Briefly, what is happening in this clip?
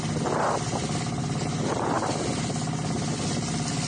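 Fishing boat's engine running at a steady drone.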